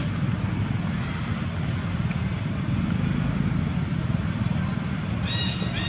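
Birds calling outdoors: a high, rapid trill about halfway through, then three short chirps that rise and fall near the end, over a steady low hum.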